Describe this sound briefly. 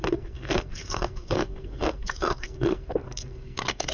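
Thin shells of clear ice being bitten and chewed.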